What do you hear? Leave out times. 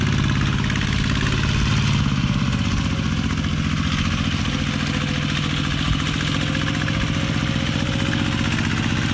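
Kubota RT120 walk-behind tractor's single-cylinder diesel engine running steadily, growing fainter as the tractor moves off across the field.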